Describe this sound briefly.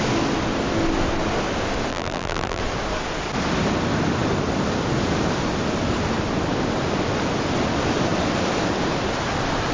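Rough sea surf breaking over rocks along the shore, a continuous rush of white water with no let-up.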